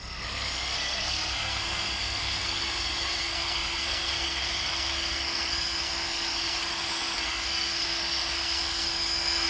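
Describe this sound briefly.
Black+Decker heat gun blowing hot air, its fan motor whining steadily.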